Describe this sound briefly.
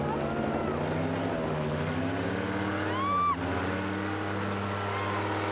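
Engine and air propeller of an air-propelled boat running at speed, a loud steady drone.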